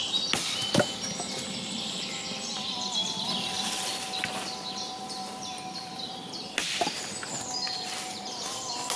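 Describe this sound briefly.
Woodland birds singing, with occasional sharp knocks as logs and an axe are handled.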